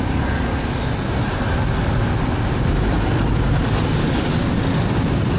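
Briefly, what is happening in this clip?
Street traffic passing close by: pickup trucks and motorbikes driving past, a steady mix of engine and road noise heaviest in the low rumble.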